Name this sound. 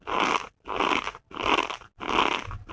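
fingernail scratching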